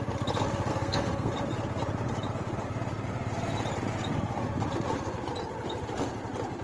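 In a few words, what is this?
motorcycle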